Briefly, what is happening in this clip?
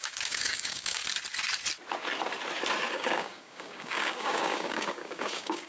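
Cardboard box packaging being opened and handled: crinkling and rustling of cardboard flaps, a cardboard tray insert and plastic wrapping, with scattered sharp clicks and taps throughout.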